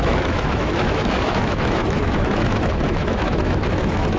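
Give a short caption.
Yamaha VMAX SHO 250 V6 four-stroke outboard running flat out on a bass boat at top speed, about 76 mph, largely covered by steady wind rush over the microphone and hull noise on the water.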